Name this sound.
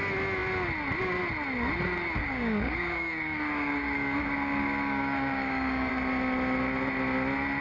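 race car engine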